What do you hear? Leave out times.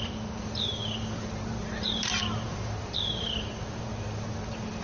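Outdoor ambience under a steady low hum.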